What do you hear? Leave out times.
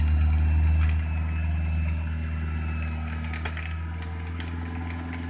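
Jeep Wrangler YJ's 2.5-litre four-cylinder engine running under load as it crawls through deep mud.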